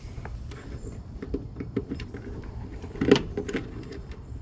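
Light clicks and rustles of thin wires and a plastic defrost sensor being handled against copper refrigerant tubing, with one louder click about three seconds in.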